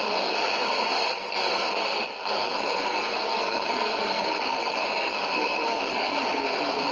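Shortwave AM reception on 15560 kHz from a Sony ICF-2001D receiver's speaker: a steady hiss of static with a weak voice broadcast almost buried in it. The noise dips briefly twice, about a second and a half and two and a half seconds in.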